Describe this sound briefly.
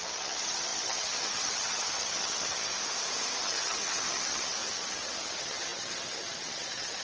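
Steady rushing noise inside a moving vehicle driving over a rough, unpaved road: tyre, road and wind noise with a faint low engine hum underneath.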